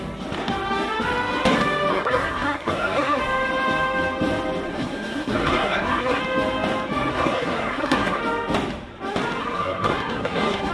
01Ferrel, Portugal. Festa em honra de nossa senhora de Guia. A.Mainenti